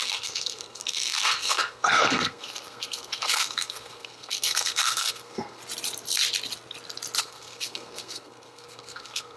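Packaging being cut and torn open with a knife: irregular crinkling, tearing and rustling bursts, with a short vocal sound about two seconds in.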